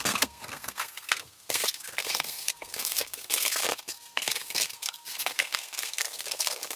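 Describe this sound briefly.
Cardboard packaging being handled: a box's flaps and inner cardboard tray are pulled open and slid out, making irregular scraping, rustling and crinkling.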